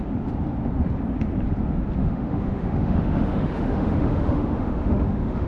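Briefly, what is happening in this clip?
Road traffic passing on the bridge beside the walkway, cars swelling and fading now and then, over a steady low rumble of wind on the microphone.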